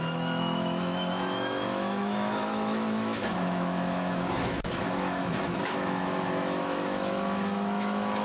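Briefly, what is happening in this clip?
Alfa Romeo 145 Cup race car's engine heard from inside the cabin under hard acceleration. Its pitch climbs in several pulls, each ending in a sudden drop at an upshift.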